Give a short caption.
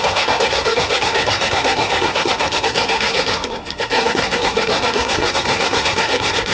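Coconut flesh being grated on a metal box grater over a steel bowl.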